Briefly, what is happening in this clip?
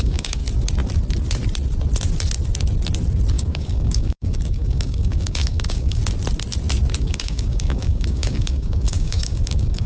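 Wood fire crackling with frequent sharp pops over a low rumble.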